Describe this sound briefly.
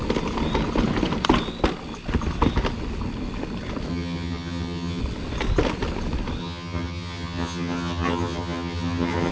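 Mountain bike descending a rough dirt trail, heard from a chest-mounted camera: a steady rush of wind and tyres, with sharp knocks and rattles from the bike as it hits bumps.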